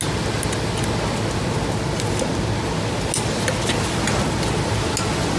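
A few sharp plastic clicks and faint ticks as a small screwdriver pries at the locking tab of an electrical wiring plug to unclip it, one click much louder about halfway through.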